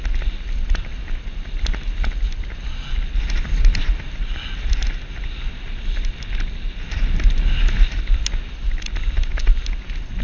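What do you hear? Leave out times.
Wind buffeting the camera's microphone during a fast ride along a dirt forest track, with the rumble of tyres over the ground and scattered rattling knocks from bumps.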